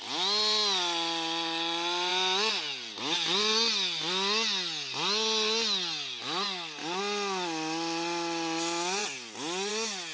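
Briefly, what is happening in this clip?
Husqvarna 560XP two-stroke chainsaw running hard and cutting wood.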